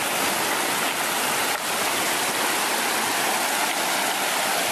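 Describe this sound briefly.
Shallow mountain brook rushing over rocks, a steady, unbroken rush of water close by.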